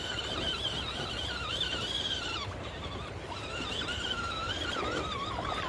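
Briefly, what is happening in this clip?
Redcat Gen7 Pro RC crawler's electric motor and gears whining, the pitch wavering up and down as the throttle changes, in long stretches broken by a few brief pauses.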